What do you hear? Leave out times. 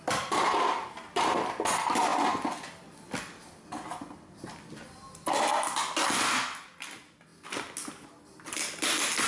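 Cowboy boots stomping on model train houses and treading the broken pieces, crunching and cracking them underfoot in irregular bursts.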